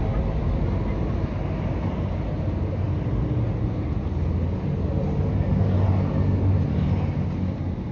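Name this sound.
traffic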